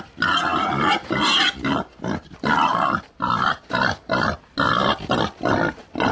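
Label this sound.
pig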